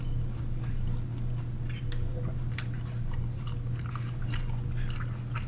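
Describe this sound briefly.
A person chewing a mouthful of a meatball sub, with irregular small wet clicks and crackles of the mouth, over a steady low hum.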